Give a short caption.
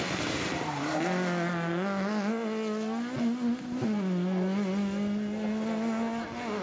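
Small rally cars' engines revving hard through the gears as they drive past at stage speed. The pitch climbs and drops repeatedly.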